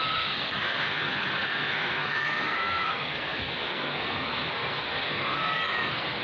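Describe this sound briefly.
Kitten mewing.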